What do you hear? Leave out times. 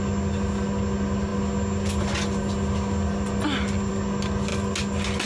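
Steady hum of an airliner cabin, a low drone with a fixed humming tone from the aircraft's ventilation and electrical systems.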